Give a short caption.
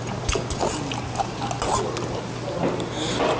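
Metal spoon clinking and scraping against a stainless steel bowl while bibimbap is scooped and eaten, in a string of short sharp clinks.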